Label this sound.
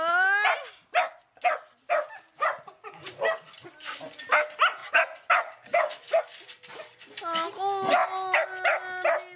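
dog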